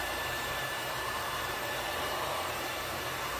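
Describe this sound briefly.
Electric heat gun switched on and running steadily, a continuous rush of hot air with a faint steady whine, blown onto cured epoxy resin around a floor drain cover to soften it.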